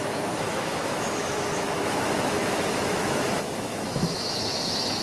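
Steady outdoor background rumble and hiss. About three and a half seconds in, the upper hiss drops away and a faint, steady high whine comes in, with a brief low thump just after.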